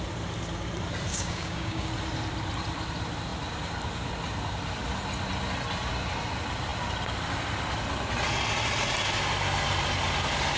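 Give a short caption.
An engine idling steadily.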